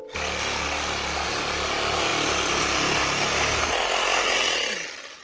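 Reciprocating saw cutting through the trunk of a small conifer. It starts about half a second in, runs steadily, and fades out shortly before the end as the trunk is cut through.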